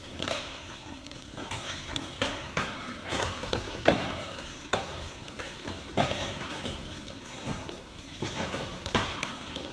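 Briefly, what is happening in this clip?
The windshield and roof of a 2016 Tesla Model S cracking and popping as a steel plate crushes down on the roof in a roof-strength test.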